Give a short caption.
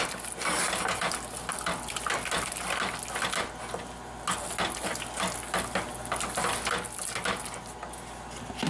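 Wooden spoon scraping and knocking against a stainless steel saucepan as thick choux pastry dough is stirred vigorously to beat in eggs, in rapid, irregular strokes.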